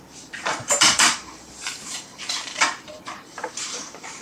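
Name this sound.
handling noise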